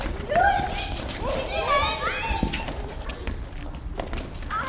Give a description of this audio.
Children playing football in their school : l'école du Neufbois.